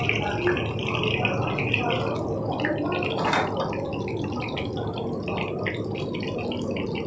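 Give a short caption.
Chicken seekh kababs shallow-frying in hot oil in a frying pan: a steady sizzle of fine crackles.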